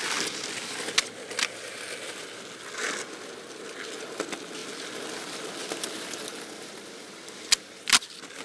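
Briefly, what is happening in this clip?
Skateboard wheels rolling on rough asphalt, with sharp clacks of the board's tail popping and the board landing, scattered through.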